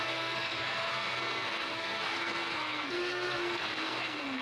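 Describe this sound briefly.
Electric mixer grinder with a small chutney jar grinding a wet coconut and hog plum chutney to a paste. After a couple of faint knocks.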